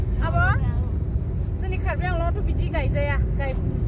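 Talking over the steady low rumble of a moving car, heard from inside the cabin.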